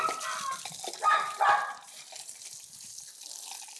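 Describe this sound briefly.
Water running from a garden hose over a Labrador's coat and splashing onto a wet concrete floor, a steady hiss.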